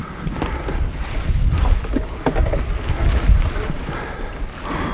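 Mountain bike being ridden on a trail: wind buffeting the microphone and a heavy, uneven rumble from tyres and suspension over rough ground, with a couple of sharp knocks or rattles about two seconds in.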